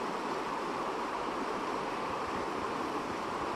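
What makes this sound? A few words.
river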